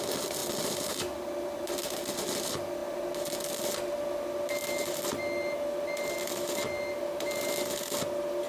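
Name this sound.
welding arc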